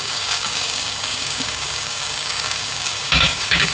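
Freshly washed drumstick leaves sizzling in hot oil with fried onions in a pan, a steady hiss. Two sharp knocks come about three seconds in.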